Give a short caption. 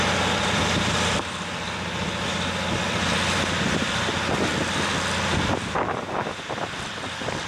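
An engine running with a steady low hum.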